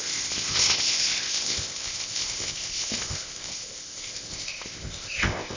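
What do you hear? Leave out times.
Bicycle riding over a muddy, rutted dirt track: tyres rolling and splashing through mud and puddles.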